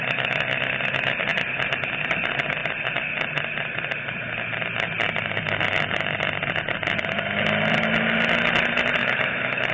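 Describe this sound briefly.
A motor vehicle's engine running at road speed while driving, with heavy wind rushing over the microphone.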